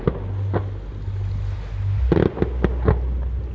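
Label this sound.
fireworks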